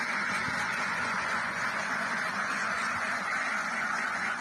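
A flock of several hundred domestic laying ducks quacking continuously, their calls overlapping into a steady, unbroken din.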